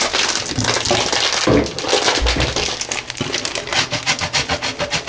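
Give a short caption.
A bar of soap being grated on a handheld metal grater over a bucket.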